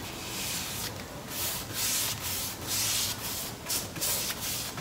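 Paintbrush bristles drawn lightly over a painted kitchen cabinet panel, laying off oil-based paint: faint, repeated soft swishes, about one or two strokes a second.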